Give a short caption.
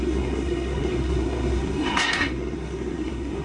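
Water-well drilling rig's engine running steadily, with sharp metal clanks of wrenches and tongs striking the steel drill pipe at the rig table.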